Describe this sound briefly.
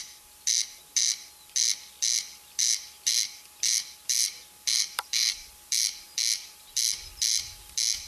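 Corn crake calling.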